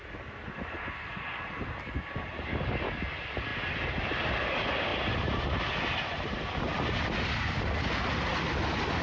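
Twin-engine jet airliner on landing approach with its gear down, its engine noise, a low rumble with a rushing hiss above it, growing steadily louder as it comes closer.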